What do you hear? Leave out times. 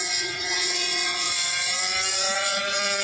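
Two-stroke 26cc brush-cutter engine of a radio-controlled boat running at high revs while the boat planes across the water.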